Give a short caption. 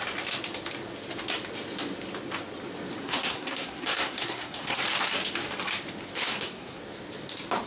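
Clear plastic sous vide bags crinkling and rustling in clusters as hands load pork steaks, butter and dried thyme into them, with a couple of light clinks of a small glass spice jar.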